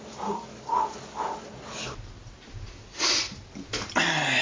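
A man's short pitched yelps, about three in the first two seconds, then harsh breathy gasps: his reaction to cold shower water.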